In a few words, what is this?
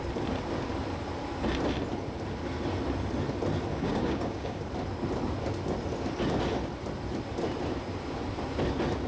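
train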